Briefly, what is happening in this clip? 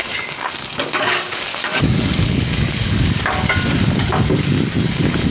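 Food sizzling on a hot flat-top steel griddle, with a metal spatula repeatedly clacking and scraping against the steel as it chops potatoes and turns scrambled eggs.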